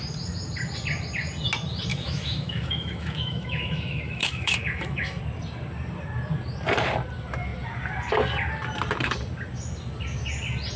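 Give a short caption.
A spring-loaded desoldering pump snapping as it fires, about ten sharp clicks, some in quick pairs, as solder is sucked off the joints of a CRT TV circuit board. Birds chirp faintly between the snaps, over a steady low hum.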